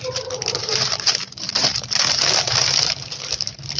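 A clear plastic bag filled with candies crinkling as it is handled, in irregular rustles that are busiest around the middle.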